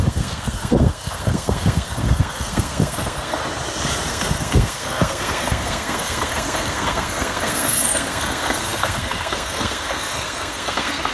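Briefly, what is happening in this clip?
A steam train rolls past, the wheels of its passenger coaches rumbling and clicking over the rail joints.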